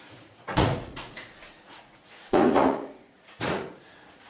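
Three dull thuds, about a second apart, with the middle one the loudest: a refrigerator door being shut and kitchen containers knocking.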